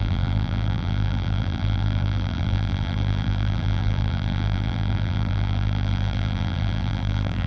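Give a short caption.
Portable generator engine running at a steady speed, powering the vacuum used to suck the bumblebees out of their nest.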